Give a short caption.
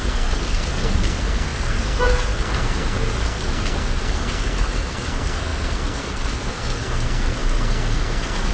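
Heavy rain falling steadily: a dense, even hiss, with a low rumble coming and going underneath.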